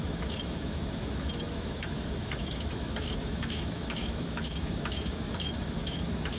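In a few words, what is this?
ratchet wrench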